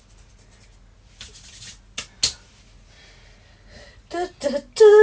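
A short rustle and two sharp clicks of kitchen handling, then a couple of short vocal sounds and a woman humming a steady held note from about five seconds in.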